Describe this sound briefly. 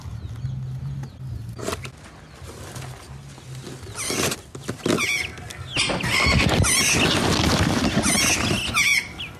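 Birds chirping lightly over a faint low hum.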